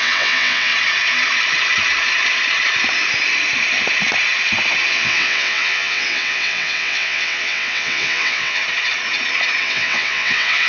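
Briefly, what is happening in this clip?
Model diesel locomotive's sound decoder playing a GE diesel engine running, heard through the model's small onboard speaker as a steady, rattly, tinny engine sound. A few sharp clicks sound over it.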